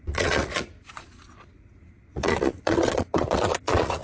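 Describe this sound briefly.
Frozen cubes and ice clinking and clattering into clear plastic freezer bins, set in with metal tongs: a run of sharp clicks and knocks.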